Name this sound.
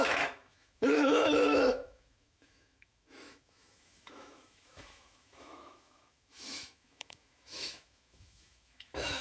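sink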